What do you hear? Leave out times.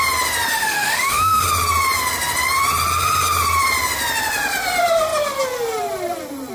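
Electric bike motor under Fardriver controller drive, whining as the throttle spins the wheel up off the ground. The pitch follows the wheel speed.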